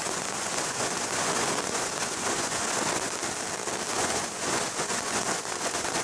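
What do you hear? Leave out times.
Fire burning steadily, a continuous crackling hiss dotted with many small pops.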